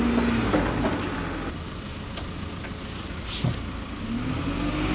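An engine running, easing off in the middle and revving up again near the end. A single light knock comes partway through.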